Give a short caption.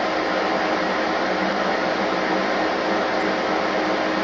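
Steady droning hum and rush of air inside the cab of an idling EMD SD60M diesel locomotive.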